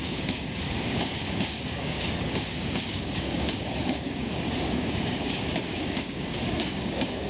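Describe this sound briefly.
Freight train of tank wagons rolling past: a steady rumble of wheels on rail with frequent clicks of wheels over the rail joints.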